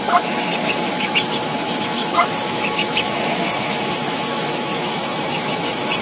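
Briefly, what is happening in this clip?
Ancona ducklings peeping faintly and sporadically, with short scattered calls.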